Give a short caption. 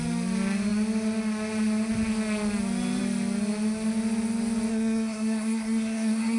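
Drone's DJI 2212 brushless motors and 9450 propellers buzzing steadily, heard close from the onboard camera.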